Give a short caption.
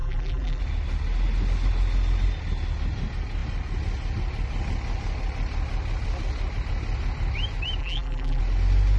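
Low, steady engine rumble of a slow-moving farm vehicle hauling a harvest trailer, swelling and easing a little over time.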